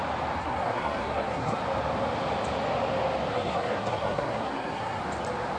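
Steady outdoor background noise, an even rumble and hiss with a faint constant hum, and a few very faint short high ticks.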